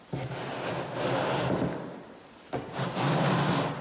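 Square painted canvas panels sliding and scraping across a table top as they are rearranged, in two long slides: one starting about a third of a second in, the other starting shortly before the end.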